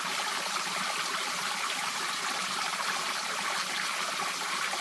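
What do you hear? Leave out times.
Small forest stream trickling and splashing over rocks, a steady rush of water.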